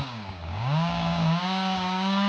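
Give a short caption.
Chainsaw cutting into the trunk of a large pine being felled.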